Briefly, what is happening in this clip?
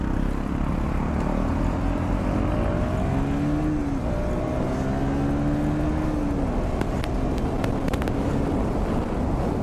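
KTM Duke 200's single-cylinder engine running under steady wind rush on the microphone while riding in traffic.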